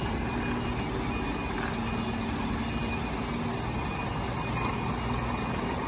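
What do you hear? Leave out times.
Scania R540 V8 truck reversing a rodotrem tipper combination.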